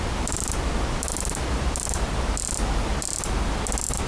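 Unidirectional 120-click ceramic bezel of a Pagani Design PD-1736 dive watch being turned by hand in short pushes: about seven quick runs of fine ratcheting clicks, roughly one run every two-thirds of a second.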